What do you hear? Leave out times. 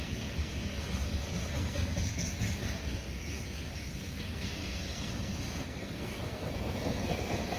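CSX freight train of tank cars and covered hoppers rolling past steadily: a continuous rumble of the cars with the clickety-clack of their wheels over the rail joints.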